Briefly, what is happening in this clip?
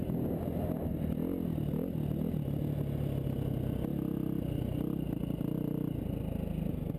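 Dirt bike engine running hard under way.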